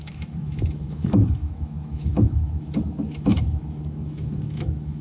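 Handling sounds of a kayak paddle as a snagged fishing line is wrapped around its rubber-gripped shaft: a few short knocks and rubs, the loudest about one and a half seconds in, over a steady low hum.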